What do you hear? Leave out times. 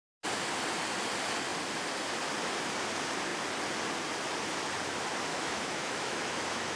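A mountain river swollen and muddy after a typhoon, rushing through white-water rapids over rocks: a steady, loud rush of water.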